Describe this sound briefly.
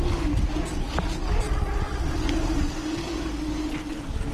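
Mountain bike rolling fast downhill over paving, heard from the rider: wind rushing on the microphone with a steady, wavering whir from the tyres, and a couple of sharp knocks from bumps.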